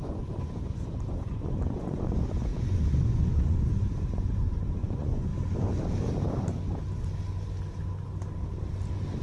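Wind buffeting the microphone, a low rumble that swells about two and a half to three and a half seconds in, with a faint steady hum under it.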